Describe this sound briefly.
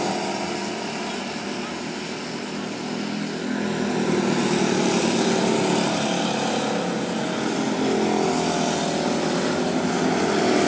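Engines of several micro-D race cars running at racing speed, their pitch shifting up and down as the cars lap a small oval.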